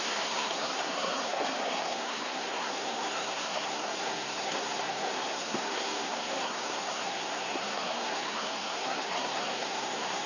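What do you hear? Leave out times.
Steady rush of a flowing river.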